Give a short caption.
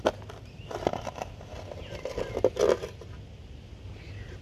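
Steel spade digging into yard soil.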